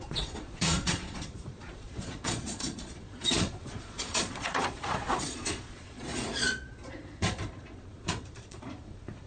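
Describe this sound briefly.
Irregular short rustles, scrapes and light knocks of objects being handled and shifted on wooden shelves.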